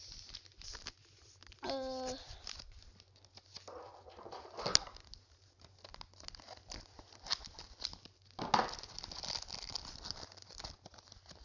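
A toy pack's plastic wrapping crinkling and tearing as it is opened by hand, with scattered sharp clicks, the loudest about four and a half seconds in. A brief pitched whine sounds about one and a half seconds in.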